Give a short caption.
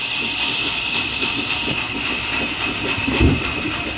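Sawmill bench circular saw running with a steady high whine, with long stretches of louder hiss as mahogany wood is fed through the blade. A few sharp knocks of wood are heard along the way.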